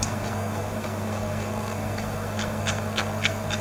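Small sharp ticks of a computer mouse being clicked and scrolled, scattered at first and then in a quicker run of about four a second in the second half, over a steady low electrical hum.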